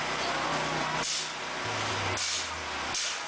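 Small antweight combat robots' electric motors running during a fight: a low steady hum, broken by a few short bursts of noise.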